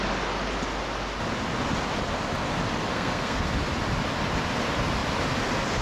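Mountain river rushing over and between boulders, a steady, unbroken rush of white water.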